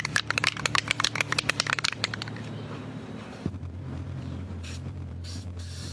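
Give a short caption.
Aerosol spray-paint can being shaken.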